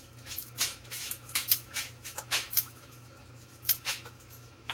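Plastic squeeze bottle of barbecue sauce being squeezed out over a bowl: faint scattered crackles and clicks from the bottle as the thick sauce comes out, over a low steady hum.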